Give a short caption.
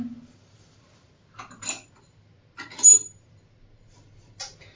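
A toilet seat being handled during a repair.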